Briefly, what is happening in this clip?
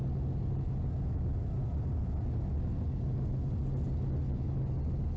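Boeing 767-300 twin jet engines heard inside the passenger cabin at taxi and take-off.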